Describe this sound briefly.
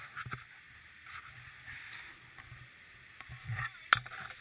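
Chairlift running through its terminal, heard from a camera mounted on the chair.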